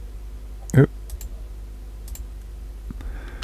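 A computer mouse clicking a few times, faint and sharp. A short vocal sound comes about half a second in, and a low steady hum runs underneath.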